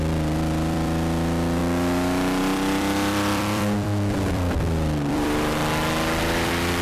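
Rally car engine under hard acceleration, its pitch climbing steadily through each gear and dropping sharply at upshifts, one right at the start and another about two-thirds of the way through.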